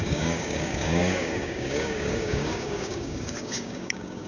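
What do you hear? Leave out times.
An engine running.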